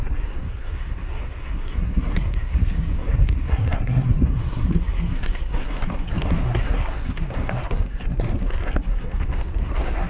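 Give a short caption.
Enduro mountain bike riding fast down a dry, rocky dirt trail: heavy wind rumble on the camera's microphone, with the tyres rolling over loose dirt and stones and a constant run of knocks and rattles from the bike.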